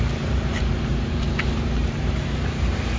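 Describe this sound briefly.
Car engine running with a steady low rumble.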